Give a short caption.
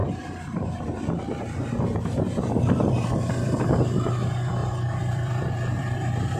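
Outboard motor of a speedboat running at speed while towing a banana boat.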